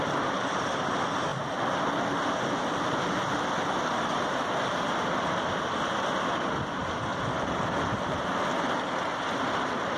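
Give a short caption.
Heavy rain pouring down in a hard, punching downpour: a steady, dense hiss.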